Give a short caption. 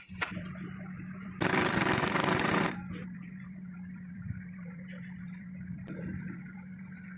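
Pneumatic impact wrench on a truck's wheel nuts.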